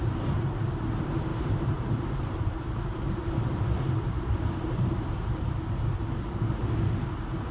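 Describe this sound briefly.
A car driving steadily on an asphalt highway: a continuous low rumble of tyres on the road and the car running, with no sudden events.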